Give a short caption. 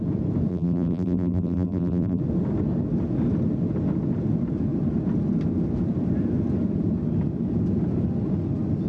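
Inside the cabin of a Boeing 737-800 during the take-off roll: its CFM56-7B turbofans at take-off thrust and the rolling wheels make a steady, loud rumble, with a few faint clicks.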